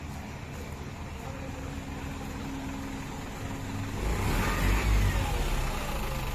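A motor vehicle engine running steadily. From about three and a half seconds in it gets much louder and deeper for a couple of seconds, then eases off.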